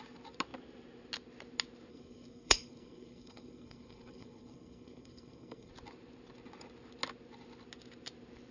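Small sharp metal clicks and taps, about five scattered through the stretch, the loudest near two and a half seconds in, as the screws of a Tomos moped centrifugal clutch are worked loose by hand, over a steady low hum.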